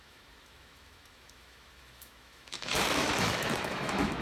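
Thunderclap from a very close lightning strike. It breaks out suddenly and very loud about three seconds in, with several sharp cracks in its first second, then goes on as a loud rumble.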